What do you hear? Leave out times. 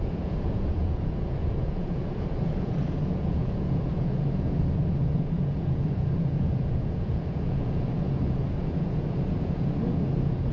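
Boeing 737-800 flight deck during taxi: a steady low rumble of its CFM56 engines at taxi power and the aircraft rolling along the taxiway.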